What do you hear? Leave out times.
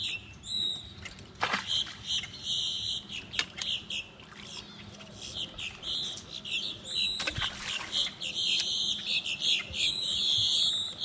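A chorus of small birds chirping and twittering steadily in high, quick notes.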